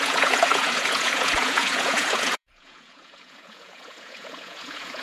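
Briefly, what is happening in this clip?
Shallow forest stream running over rocks, a steady rushing splash of water.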